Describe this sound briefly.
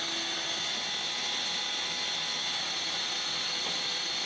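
CNC lathe with a live-tooling milling cutter machining hex flats on a brass part: a steady high-pitched cutting and spindle whine.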